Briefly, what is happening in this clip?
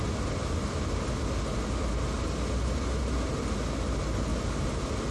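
A car driving: a steady low rumble of engine and road noise that holds even throughout.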